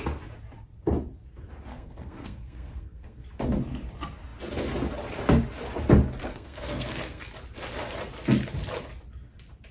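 Cardboard packaging inserts and plastic wrapping being handled while pieces are lifted out of a box: irregular rustling and crinkling, with a few sharp knocks of cardboard.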